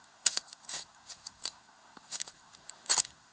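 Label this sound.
ice scoop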